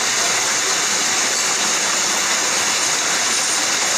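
Small underground waterfall pouring over cave rock into a pool: a steady, even rush of splashing water.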